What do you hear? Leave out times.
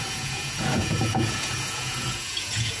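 Jupiter flush solvent and compressed air sputtering out of a refrigerator's refrigerant pipe into a plastic bottle.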